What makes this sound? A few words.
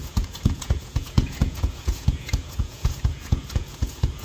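dough patting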